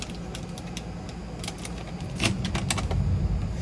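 Scattered light clicks and taps inside a car's cabin over a steady low hum, with a louder knock and rustle about two and a half seconds in.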